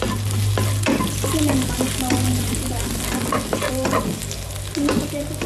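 Sliced shallots and garlic sizzling in hot oil in a wok. A spatula stirs them, with irregular scraping clicks and knocks against the pan, over a steady low hum.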